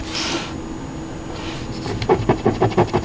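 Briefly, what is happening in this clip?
A coin scratching the latex coating off an instant lottery scratch ticket, in three bouts of rapid back-and-forth strokes, with short hisses between the bouts.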